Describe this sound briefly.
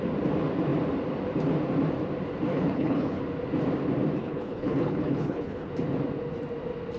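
Rumble of a large vehicle passing nearby.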